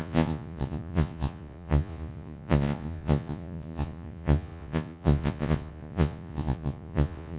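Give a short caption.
Aerial fireworks shells bursting.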